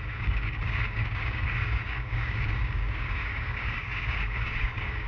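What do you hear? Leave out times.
A 50cc two-stroke manual-gearbox motorbike engine running under way.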